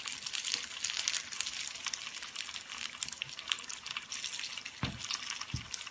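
Wontons deep-frying in hot oil: a steady sizzle full of fine crackling. Two short, dull low thumps come about four and a half and five and a half seconds in.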